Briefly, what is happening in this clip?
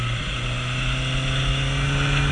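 Suzuki GSX-R750 inline-four engine running as the motorcycle rides through a run of bends. The revs sink and climb again several times.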